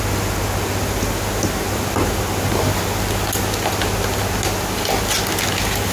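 Scattered light clicks and taps as a spinning reel, its handle and its cardboard box are handled, with the loudest knock about a third of the way in and a quick run of clicks near the end, over a steady low hum.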